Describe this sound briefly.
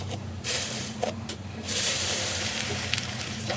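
Hands squishing, stretching and scraping slime, making dense crackling, popping and tearing sounds.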